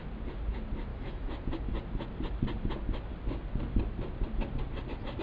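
Paintbrush dabbing short, quick strokes onto fabric, a faint scratchy brushing about four times a second.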